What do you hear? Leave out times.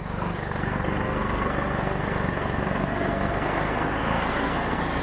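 A go-kart's small petrol engine heard from on board, its pitch rising and falling as the driver accelerates and lifts through the corners.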